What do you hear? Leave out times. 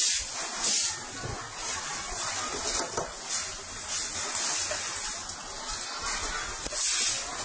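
Water thrown from buckets splashing onto a wet concrete street, a loud uneven hissing splash that surges again and again.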